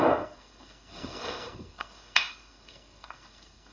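Objects being handled on a wooden worktop: a loud knock at the start, a brief rustle about a second in, then a sharp click a little over two seconds in, followed by a few faint ticks.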